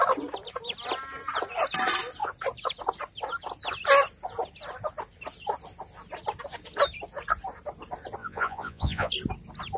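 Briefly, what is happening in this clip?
A flock of domestic chickens, hens and roosters, clucking and calling now and then while they feed, with many small sharp clicks that fit beaks pecking grain off hard ground.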